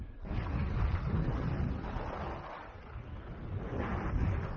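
Wind rushing over the microphone of a camera carried by a skier moving downhill, with the skis sliding over the snow. The noise swells and eases a few times.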